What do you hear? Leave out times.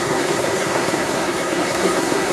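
Ventrac 4500 articulating tractor's engine running steadily while its HB580 power broom's brush spins against the ground, sweeping with a steady brushing hiss.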